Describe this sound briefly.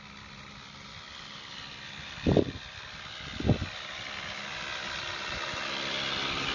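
Model airplane's O.S. .46 two-stroke glow engine running at high revs, growing louder as the plane comes closer.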